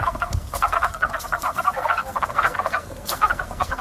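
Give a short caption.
A spring chorus of many pond frogs calling at once: a dense, unbroken mass of short, overlapping croaks, like crows cawing.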